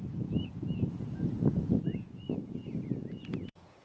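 Wind buffeting the microphone in uneven gusts, with a small bird chirping over it in short, repeated high notes. The wind noise drops away suddenly near the end.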